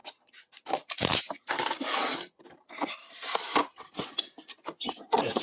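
Snap-off utility knife slitting packing tape on a cardboard box, heard as a run of short, uneven scraping strokes. Cardboard rubs and scrapes as the lid is worked loose and lifted off.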